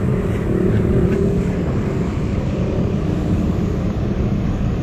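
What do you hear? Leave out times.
Steady road traffic of cars and motorcycles, a continuous low rumble of engines and tyres.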